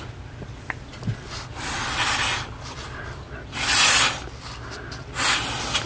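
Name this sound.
blowing through straw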